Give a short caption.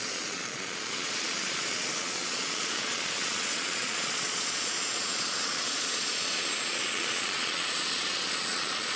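Large radio-controlled scale model Kamov Ka-52 helicopter running on the ground, its coaxial rotors spinning. It makes a steady rushing drive noise with a high whine that climbs slowly in pitch.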